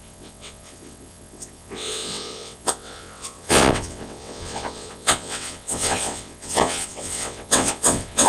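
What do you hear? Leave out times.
Wooden spatula stirring and tossing chopped broccoli in a stainless steel bowl.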